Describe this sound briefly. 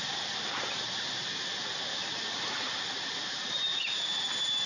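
Steady high-pitched insect chorus.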